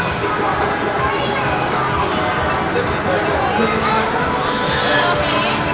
street ambience with a girl calling and inviting costumers
Shibuya, Tokyo, Japan, November 2013